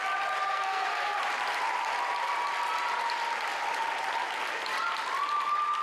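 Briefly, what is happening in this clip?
Audience applauding and cheering after a dance performance, with high held calls and whoops over the clapping.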